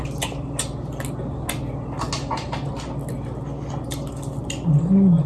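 A person chewing seaweed snack with the mouth closed: a scatter of small crunches and mouth clicks, with a short hummed "mm" about four and a half seconds in.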